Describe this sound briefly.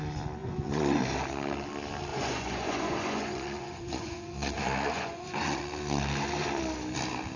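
SAB Goblin 630 electric RC helicopter in flight, its Scorpion brushless motor and rotor making a steady pitched whine.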